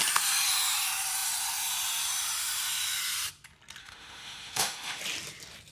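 Die-cast Hot Wheels car rolling fast along plastic Track Builder track: a steady rushing hiss that starts abruptly and cuts off about three and a half seconds in, followed by a single sharp click near five seconds.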